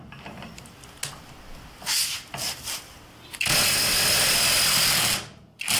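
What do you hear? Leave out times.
A few light knocks.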